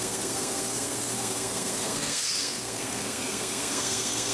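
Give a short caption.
Metal lathe running, a steady mechanical hum and hiss while the tool cuts the spinning workpiece.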